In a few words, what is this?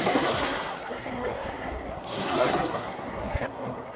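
waves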